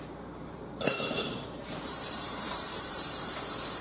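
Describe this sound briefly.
Water running from a kitchen tap for a hand wash.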